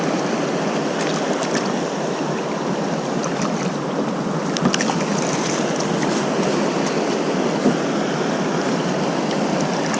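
Steady rush of flowing river water at a rapid, with a couple of brief sharp clicks about four and a half and seven and a half seconds in.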